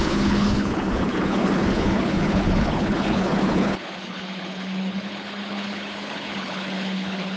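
Boat on open water: wind and water noise with a steady low hum running under it. The noise drops sharply about four seconds in while the hum carries on.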